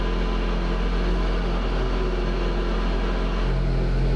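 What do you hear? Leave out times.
A 2017 VW Golf SportWagen 4Motion engine idling steadily, heard from inside the cabin as a low, even drone.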